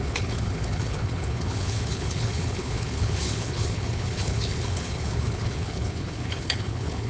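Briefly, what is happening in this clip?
Pumpkin pancake batter frying in hot oil in a wok.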